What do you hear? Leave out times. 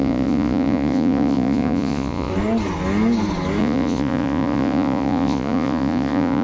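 Lynx snowmobile engine running at steady high revs while pushing through deep snow. Its pitch dips and climbs back several times as the throttle is eased and reapplied.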